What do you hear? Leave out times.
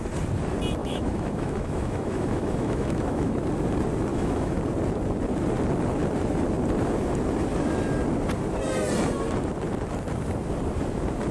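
Wind rushing over the microphone of a motorcycle moving at highway speed, a steady loud roar that buries the engine and tyre noise.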